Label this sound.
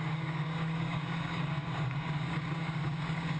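race car engine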